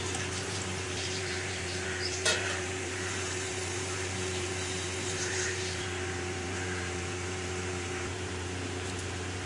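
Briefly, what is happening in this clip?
Steady low hum with a hiss over it, and a few light clicks.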